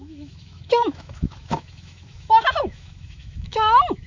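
Three short, high-pitched vocal calls, each falling in pitch, spaced over a few seconds, with a couple of light knocks between the first two.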